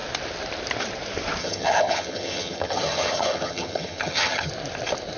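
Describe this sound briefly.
A spoon stirring mashed avocado dip in a metal camp pot.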